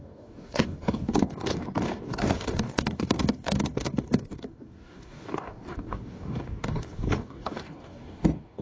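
Clattering and knocking of gear handled on a plastic kayak deck: a hatch lid worked and a fish-tagging gun picked up. There is a dense run of sharp clicks in the first half, scattered knocks after it, and a single loud thump near the end.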